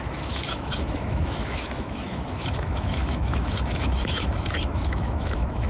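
Spade digging into soil: a run of irregular short scrapes and crunches, with wind rumbling on the microphone.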